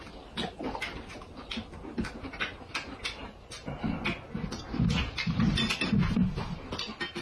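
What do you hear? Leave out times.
A man chewing and smacking his lips while eating boiled dumplings: a steady run of short, wet mouth clicks.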